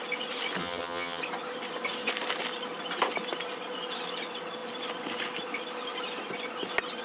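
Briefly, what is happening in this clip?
Groceries in plastic packaging being handled and set down on a shop counter: rustling with many light knocks and clicks over a steady hum.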